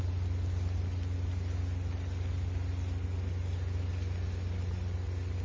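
Commuter train's diesel locomotive idling: a steady, unchanging low hum.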